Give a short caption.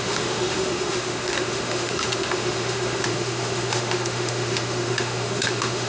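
Scattered light clicks and taps of a screwdriver and hard plastic as a screw is driven through a plastic skull shell into a servo mounting plate, over a steady low hum.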